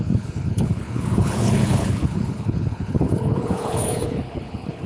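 Road and engine rumble inside a moving car as it slows on the shoulder during a traffic stop, fading near the end as the car comes to rest, with a couple of light clicks.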